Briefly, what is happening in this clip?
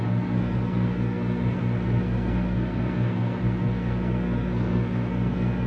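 Microwave oven running: a steady electrical hum with the whir of its fan.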